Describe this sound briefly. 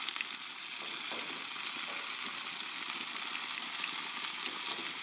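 Vegetables with freshly added peppers sizzling steadily in hot oil in a paella pan over a very hot grill, with many small scattered pops.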